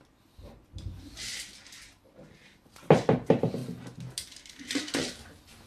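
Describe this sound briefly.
Plastic dog treat ball being nosed and pawed across a tile floor, clattering and rattling in three short spells of rapid clicks.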